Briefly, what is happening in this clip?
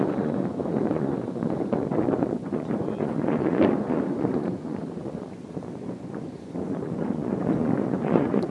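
Wind buffeting the camera microphone, a steady rushing noise that swells and eases.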